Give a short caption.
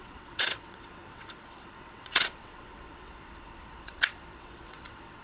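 Sony a5100 mirrorless camera being handled, giving a few sharp mechanical clicks from its body and controls.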